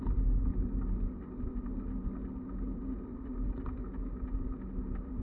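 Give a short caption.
Wind rushing over the microphone and tyres rolling on asphalt during a fast bicycle descent.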